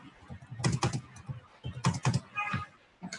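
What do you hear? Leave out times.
Computer keyboard typing.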